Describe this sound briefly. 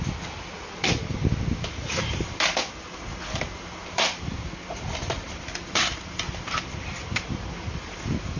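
Plastic DVD keep cases being handled: about half a dozen sharp clicks and snaps as cases are opened and shut, with rubbing and handling noise between them.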